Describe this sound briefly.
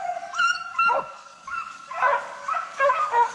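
A pack of deer hounds baying in full cry.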